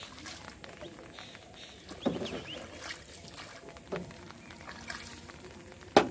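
A wooden paddle being handled in the water beside a wooden boat, with three sudden sounds from the paddle about two seconds apart; the last is the loudest.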